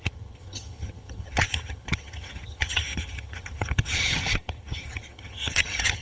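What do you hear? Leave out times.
Handling noise from a handheld camera being swung about.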